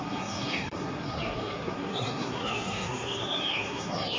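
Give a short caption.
Several birds chirping and calling in quick, short chirps over a steady background hiss.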